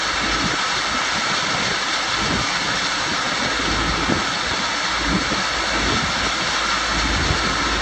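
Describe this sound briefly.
Strong wind buffeting the microphone in gusts, over a steady mechanical whine.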